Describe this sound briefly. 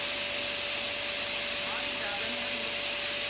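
Sliding-table saw's motor and blade running steadily, a constant whirring hum with one steady tone through it.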